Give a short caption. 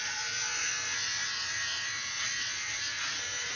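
Braun All-in-One Trimmer 3 (MGK3220) cordless hair trimmer running with a steady buzz as it is worked over a closely clipped scalp, its pitch shifting slightly as it cuts.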